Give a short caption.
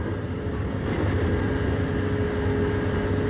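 Scrapyard material handler running steadily, its engine and hydraulics giving a constant drone with a steady whine. It is lowering a lifting magnet on chains onto scrap sheet metal, and there are several sharp metal clanks and knocks along the way.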